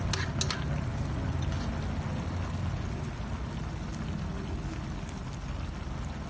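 Coconut-milk sauce with grilled tilapia bubbling at a simmer in a metal pan, nearly done. A couple of sharp clicks come about half a second in, over a low steady rumble.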